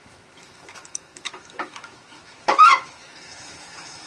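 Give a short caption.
Aluminium pressure cooker lid being fitted and locked on, with a run of metallic clicks and clanks.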